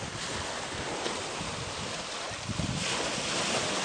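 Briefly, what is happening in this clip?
Small waves breaking and washing up on a sandy beach.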